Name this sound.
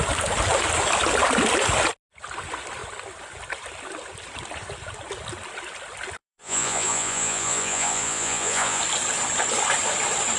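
river water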